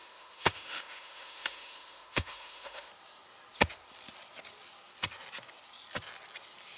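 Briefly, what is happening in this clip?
A hand digging tool striking into the ground again and again while a hole is dug for a post.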